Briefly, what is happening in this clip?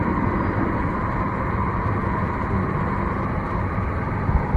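Cable car station ambience: a steady mechanical rumble and hiss.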